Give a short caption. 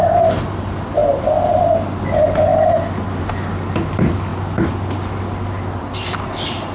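A dove cooing.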